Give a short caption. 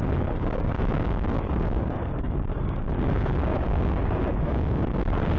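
Heavy wind buffeting the microphone, as from riding a bicycle: a loud, steady low rumble and rush that barely lets up.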